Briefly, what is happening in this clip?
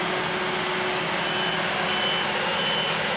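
Claas Jaguar 970 forage harvester chopping maize, a loud steady machine noise with a whine in it, alongside a tractor hauling the silage trailer.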